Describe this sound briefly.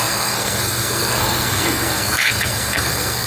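Irregular clicks and knocks of hand tools and parts being handled during work on a car's front suspension, over a steady faint hiss.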